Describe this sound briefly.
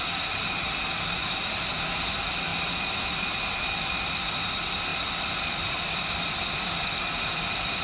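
Steady, loud jet turbine whine, with several high tones over a low rumble.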